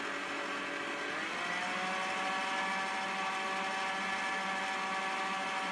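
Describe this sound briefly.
Electric stand mixer running, its beater working dough in a stainless steel bowl.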